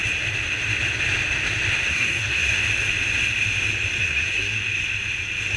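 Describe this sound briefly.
Honda CBR125 motorcycle riding along at road speed: a steady rush of wind over the microphone with the small single-cylinder engine running underneath.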